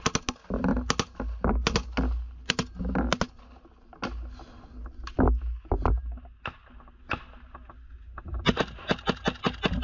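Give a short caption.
Close-range rifle fire.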